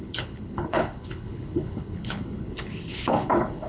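A few light clicks and knocks of a clear acrylic stamp block set down and pressed onto cardstock on a craft mat, the sharpest about a second in, then a brief scuff of paper near the end as the stamped card panel is lifted.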